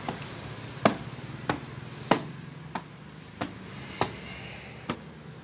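Footsteps on a hard staircase, a sharp tap about every two-thirds of a second.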